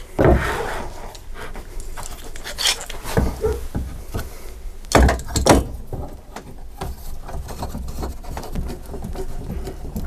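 Two wooden boards being handled and clamped together on a workbench: wood knocking and a hand clamp's parts clicking and rubbing, with a few sharper knocks, the loudest two about half a second apart near the middle.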